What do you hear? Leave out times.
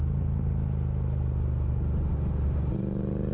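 Triumph Speed Twin 1200's parallel-twin engine under way, rising in pitch and dropping back several times as the rider accelerates and changes gear.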